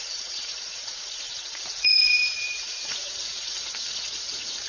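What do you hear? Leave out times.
A pot of abgoosht broth cooking over a wood fire, giving a steady sizzling hiss, while vegetables are added and stirred in with a few soft knocks and clicks.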